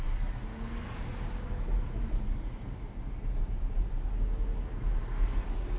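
Road and engine noise inside a moving car, picked up by a dashcam microphone: a steady low rumble.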